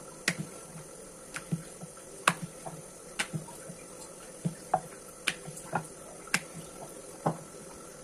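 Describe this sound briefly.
Wooden rolling pin clicking and knocking against a round wooden rolling board while chapathi dough is rolled out.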